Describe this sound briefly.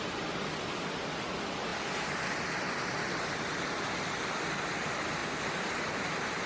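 Steady rush of falling water, like a waterfall or fast stream.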